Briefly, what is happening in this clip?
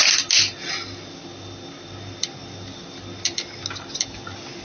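Hands handling yarn to tie a slip knot.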